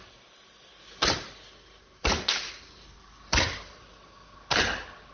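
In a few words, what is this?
roman candle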